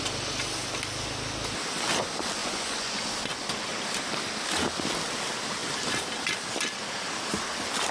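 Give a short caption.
Hoe and shovel blades chopping into loose soil.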